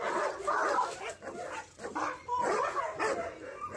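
German shepherd barking in a rapid run of short calls.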